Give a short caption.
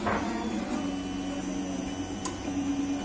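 CoreXY 3D printer printing the first layer, its stepper motors humming as the print head traces a small outline; the hum holds a few steady low tones that shift in pitch as each move changes, with two short clicks.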